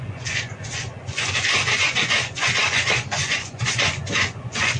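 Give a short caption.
Ulekan pestle grinding in a cobek mortar.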